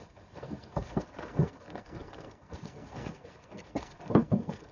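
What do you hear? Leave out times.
Sea water splashing and dripping as a wet float, bamboo pole and rope are hauled out of the sea into a small boat. A pattering of drips runs through it.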